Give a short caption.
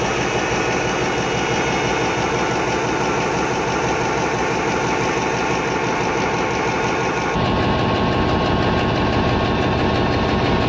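Nine-cylinder marine diesel generator starting on its test run after a cylinder head replacement.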